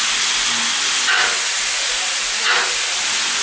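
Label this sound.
steam locomotive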